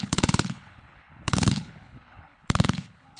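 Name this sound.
machine gun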